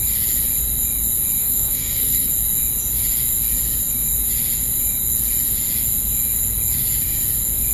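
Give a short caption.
Ambient chorus of crickets and other insects: a steady high-pitched trill with a regular pulsing chirp repeating through it.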